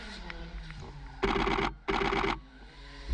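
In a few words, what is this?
drift car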